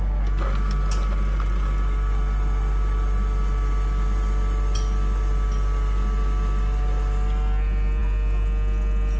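Honda Transalp 750 motorcycle engine running at a steady speed while riding, with a heavy, even wind rumble on the microphone.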